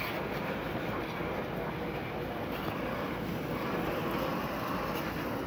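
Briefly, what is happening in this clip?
High-pressure washer spraying water onto a motorcycle, a steady loud rush of spray on metal and wet concrete.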